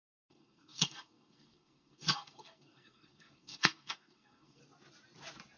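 Kitchen knife cutting red peppers on a bamboo cutting board: four sharp knocks of the blade hitting the board, about a second and a half apart, the last one fainter.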